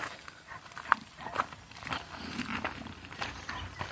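Pigs in a brick sty grunting faintly, with a few light steps and clicks.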